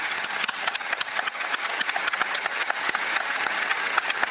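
Large seated audience applauding, many hands clapping at once in a steady, dense ovation.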